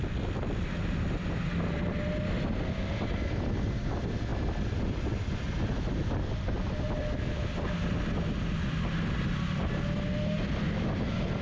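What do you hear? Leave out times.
BMW S1000XR's inline-four engine running while riding, its pitch drifting gently up and down with small changes in throttle, under steady wind rush on the onboard camera's microphone.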